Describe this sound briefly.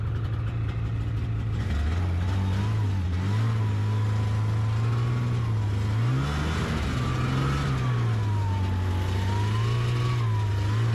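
Taiga Varyag 550 snowmobile's two-stroke engine running under way, its revs rising and falling several times, with a thin whine that follows the revs.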